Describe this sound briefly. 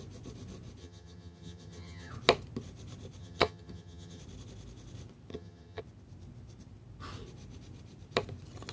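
Scratchy rubbing and scraping in stretches.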